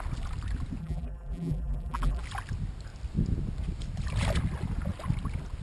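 Kayak paddle strokes dipping and splashing in the water, three strokes about two seconds apart, over a steady low rumble of wind on the microphone.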